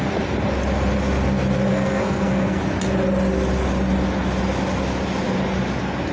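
Steady hum of road traffic, a low engine drone from passing vehicles, with a single sharp click about three seconds in.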